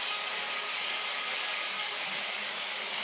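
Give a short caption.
A CNC router spindle runs steadily with a high whine while its 90-degree V-bit carves grooves in cedar fence board.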